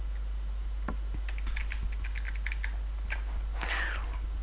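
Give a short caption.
Computer keyboard keys tapped in short scattered runs, with a few sharper mouse clicks, over a steady low electrical hum.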